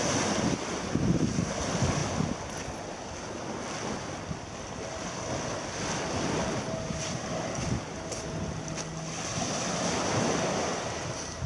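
Small waves breaking and washing up the sand beach over floating pumice grit. The surf rushes loudest at the start, eases off in the middle and swells again near the end.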